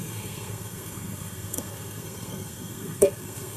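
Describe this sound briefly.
Fly-tying tools handled at the vise: a few small metallic clicks and clinks.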